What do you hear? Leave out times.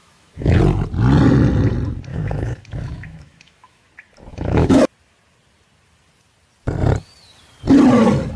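Tigers roaring and snarling in about six separate short bursts.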